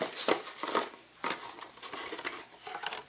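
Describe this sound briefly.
Scissors snipping and plastic packaging crinkling and rustling as a card-game deck box is opened by hand, with many irregular clicks and knocks of stiff clear plastic and cardboard.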